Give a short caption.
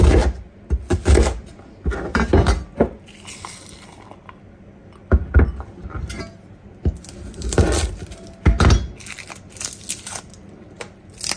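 Tap water running steadily into a stainless steel sink while mushrooms are rinsed by hand.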